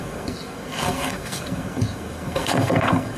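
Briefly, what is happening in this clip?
Kitchen knife cutting burdock root into angled chunks on a wooden cutting board: irregular sharp knocks of the blade striking the board, sometimes one at a time and sometimes in quick clusters of two or three.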